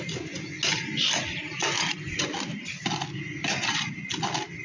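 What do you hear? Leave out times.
A small hand tool digging into loose garden soil for planting.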